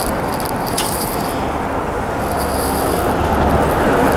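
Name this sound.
traffic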